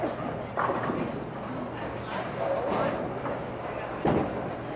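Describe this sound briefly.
Bowling alley din: indistinct chatter of other bowlers with several sharp knocks and crashes of balls and pins on nearby lanes.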